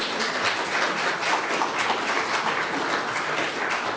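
Congregation applauding: many people clapping at once in a dense, steady patter.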